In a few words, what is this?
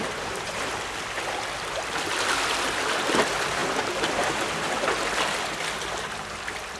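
waves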